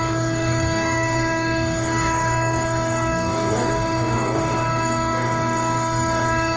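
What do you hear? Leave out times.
Haeger 618 hardware insertion press's hydraulic pump motor running at idle: a steady hum made of several fixed tones.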